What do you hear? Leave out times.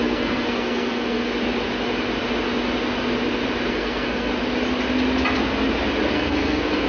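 Ride inside a VMZ-100 trolleybus under way: the electric traction drive's steady hum.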